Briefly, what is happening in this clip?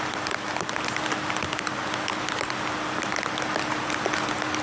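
Steady rain falling on leaves, an even hiss dotted with many sharp, close drop taps at irregular moments.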